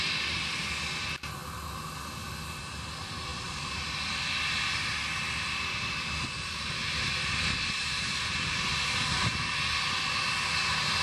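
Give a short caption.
Airbus A320's twin jet engines at taxi power as the airliner rolls toward the listener.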